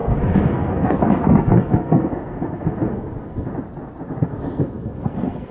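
Thunderstorm ambience: rain with rolling thunder rumbling, loudest about a second in and fading toward the end.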